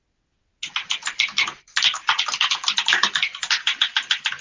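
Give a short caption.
Typing on a computer keyboard.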